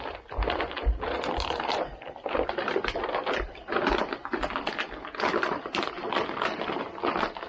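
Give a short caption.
Clear plastic sheeting crinkling and rustling under gloved hands as they press and smooth a resin-soaked pipe liner, with many small irregular crackles and clicks.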